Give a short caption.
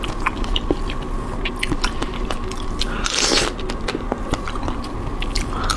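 Close-miked mouth sounds of eating, with dense wet clicks of biting and chewing. First comes seafood dripping with chili oil.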